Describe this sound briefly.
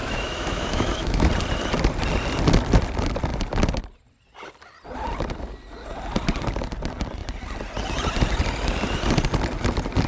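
Onboard sound of a Redcat Volcano RC truck driving over grass and gravel: the motor's whine rises in pitch again and again as it accelerates, over a loud, rough rumble from the drivetrain and the ground.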